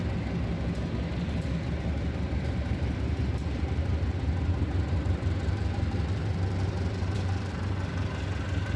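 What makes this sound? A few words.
diesel locomotive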